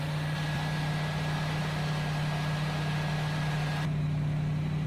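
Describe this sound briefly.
1972 Cabana motorhome's engine idling steadily, with a strong low hum.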